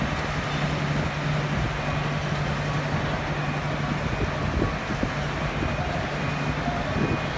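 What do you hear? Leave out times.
Engine of heavy construction machinery running steadily, a constant low hum under a wash of site noise.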